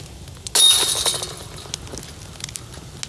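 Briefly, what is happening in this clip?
Open fire crackling and popping over a low rumble.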